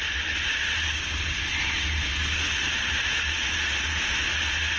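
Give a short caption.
Steady rush of wind buffeting the microphone of a motorcycle riding fast on a highway, over the bike's engine and road noise.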